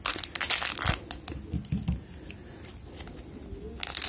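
Crackly rustling and crinkling of trading cards and a foil hockey-card pack being handled: a dense burst in the first second, scattered light ticks after it, and another dense burst of crinkling near the end as the pack is gripped at its top edge.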